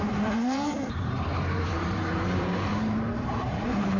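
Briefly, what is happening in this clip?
Drift cars' engines revving hard and dropping back again and again as the throttle is worked through a slide, sometimes with more than one car heard at once, over tyre squeal and skidding noise.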